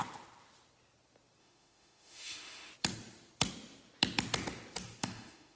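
Small plastic fidget toys being handled and set down on a hard floor: a knock just after the start, a soft rustle about two seconds in, then a run of sharp taps and clicks over the next two seconds.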